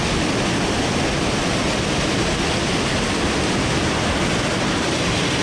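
Creek water rushing steadily, an even hiss with no breaks.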